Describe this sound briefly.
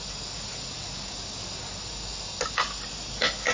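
Crickets chirring steadily in a high band, with sharp knocks of a hard object in short runs.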